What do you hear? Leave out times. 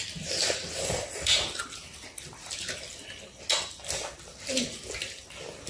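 People eating rice and curry with their fingers from steel plates: quiet, irregular wet squishing, smacking and clicking from hands and mouths.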